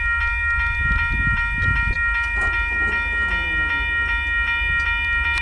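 Railroad grade-crossing warning bell ringing steadily, about three strokes a second, as a train approaches.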